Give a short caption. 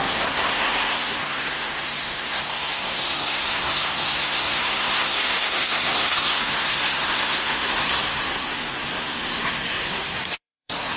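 Street traffic on a wet road.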